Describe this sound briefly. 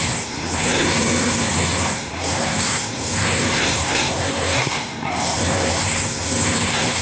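Backpack brush cutter's two-stroke engine running at cutting speed as it trims short grass.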